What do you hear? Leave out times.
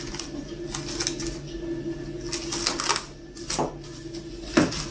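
Plastic cling film crinkling and crackling as it is pulled from the roll and pressed around the rim of a glass baking dish, in irregular crackles and clicks with a couple of louder snaps, over a faint steady hum.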